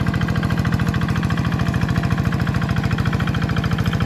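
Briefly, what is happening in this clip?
Kubota RD65 single-cylinder diesel engine of a two-wheel hand tractor running steadily with an even beat while it works through flooded paddy mud.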